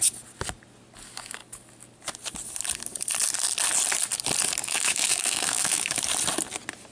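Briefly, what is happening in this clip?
Wrapper of a 2014-15 Upper Deck Masterpieces hockey card pack being torn open and crinkled by gloved hands.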